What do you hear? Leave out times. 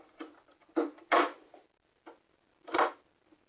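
Scattered light clicks and taps of small metal tools, an automatic center punch and countersink bits, being set into the holes of a plywood drill bit organizer.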